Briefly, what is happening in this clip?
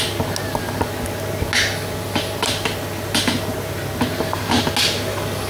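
Irregular sharp clicks and ticks, about a dozen, a few much louder than the rest, over a steady low hum.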